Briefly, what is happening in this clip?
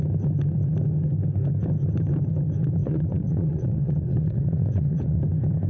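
Motor vehicle on the move: a steady low engine drone with road rumble and light rattling throughout.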